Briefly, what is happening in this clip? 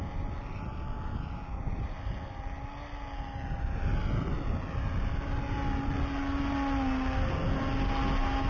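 RC model autogyro's motor and propeller droning in flight.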